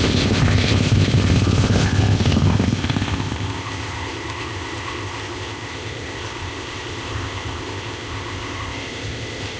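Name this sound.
motorcycle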